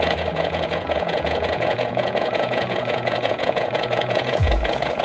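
The small electric motor of a homemade cardboard washing-machine model running, a steady whirring with a fine rapid rattle as it spins the drum.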